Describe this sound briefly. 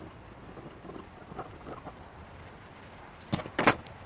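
Large shears snipping through foam-backed upholstery vinyl, with the material rustling as it is turned.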